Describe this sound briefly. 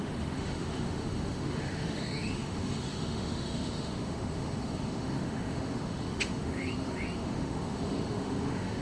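Outdoor ambience with small birds chirping now and then: a quick run of notes and several short rising whistles.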